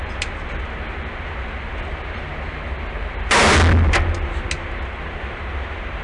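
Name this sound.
pistol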